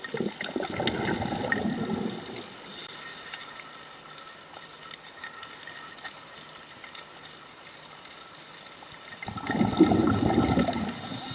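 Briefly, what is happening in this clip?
Scuba diver's exhaled breath bubbling out of the regulator, heard underwater.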